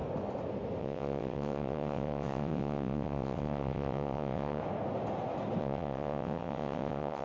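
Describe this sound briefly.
Chicago 'L' rapid-transit car running along the track, heard from inside the car: a steady rumble of wheels and running gear with faint clicks from the rails.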